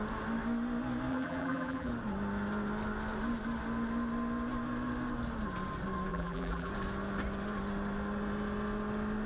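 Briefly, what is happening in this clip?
Citroën Saxo Group A6 rally car's 1.6-litre four-cylinder engine, heard from inside the cabin, pulling hard.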